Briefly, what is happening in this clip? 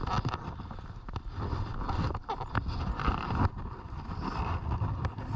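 Wind buffeting the microphone in gusts, with rustling and a few sharp clicks mixed in.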